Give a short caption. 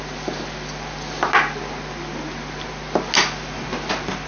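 Small hobby tools and a plastic model-kit part being handled and set down on a cutting mat: a few sharp clicks and taps.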